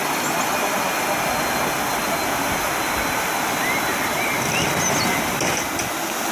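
Airbus A330 taxiing at idle thrust: a steady rushing jet-engine noise with a faint high whine. A single sharp click comes about five and a half seconds in.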